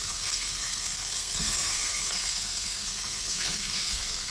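Burger patties sizzling steadily in a frying pan, a continuous even hiss.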